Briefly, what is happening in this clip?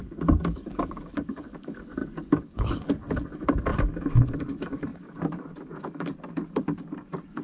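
Parrots' feet and beaks tapping and scratching on a caravan's roof and solar panel: a dense, irregular patter of clicks that sounds like rain on the roof.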